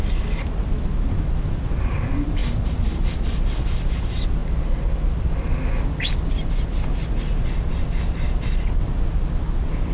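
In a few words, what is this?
nestling birds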